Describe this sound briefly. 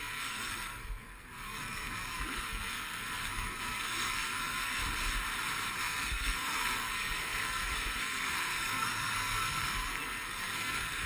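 Steady hiss and scrape of sliding fast down a groomed snow piste, mixed with wind rushing over the microphone, with a few short clicks and knocks from the snow surface.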